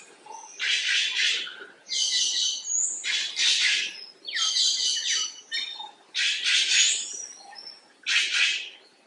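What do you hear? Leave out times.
Birds calling in the trees.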